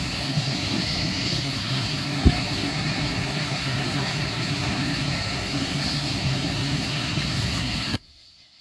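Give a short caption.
Steady noise of noodles stir-frying in a pan over a low, even hum.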